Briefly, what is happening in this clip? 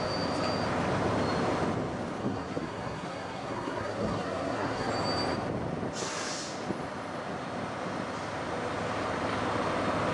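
Diesel semi-truck engines idling.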